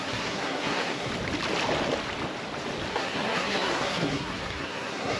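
Fast creek current rushing and splashing around a kayak hull as it runs a swift riffle, with wind buffeting the microphone.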